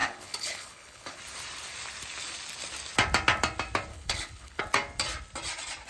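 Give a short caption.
Two eggs sizzling on a hot Blackstone steel flat-top griddle. Later on come two loud bouts of rapid scraping and chopping as metal spatulas work the eggs against the steel top to scramble them.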